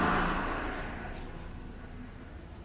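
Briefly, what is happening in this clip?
A motor vehicle passing close by.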